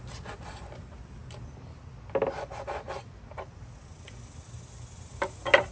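A cleaver cutting through raw stingray wing on a plastic cutting board: short cutting strokes, a quick run of them about two and a half seconds in and two sharper ones near the end.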